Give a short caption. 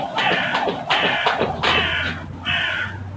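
Skipping rope ticking on paving stones in a quick, even rhythm, while a bird caws harshly several times.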